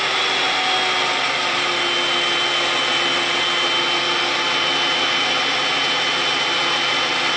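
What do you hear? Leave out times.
Electric chain mortiser running and cutting into a squared timber beam.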